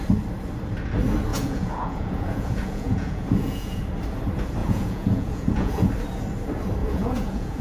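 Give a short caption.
Isumi Railway KiHa 350 diesel railcar running along the line, heard from inside: a steady low rumble of engine and running gear with irregular clicks of the wheels over rail joints.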